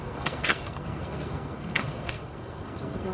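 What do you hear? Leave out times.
Footsteps through a mangrove thicket, with dry twigs and leaf litter crackling and snapping.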